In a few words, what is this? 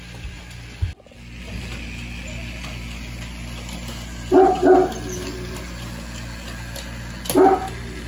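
dog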